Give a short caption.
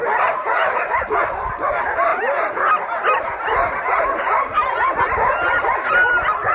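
A team of harnessed sled dogs barking, yipping and whining all at once in a loud, unbroken chorus: the excited noise of dogs on the gangline eager to run.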